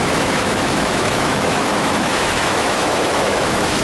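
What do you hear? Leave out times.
Motorized hang glider's engine running steadily in flight under heavy wind rush on the microphone.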